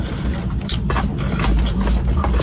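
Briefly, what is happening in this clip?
A person chewing a mouthful of tuna salad close to the microphone: irregular wet mouth clicks and soft crunches, over a low steady hum.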